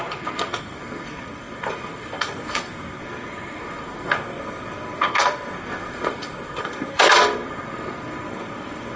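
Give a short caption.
Scattered light metal clicks and clinks as bolts are handled and fitted into the sheet-metal steering tower of a garden tractor.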